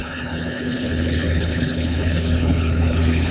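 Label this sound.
boat engine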